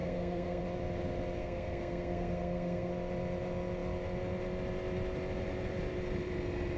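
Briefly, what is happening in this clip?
BMW S1000RR inline-four engine running at a steady throttle on the move, its pitch easing slowly down over the stretch, under a steady rush of wind noise.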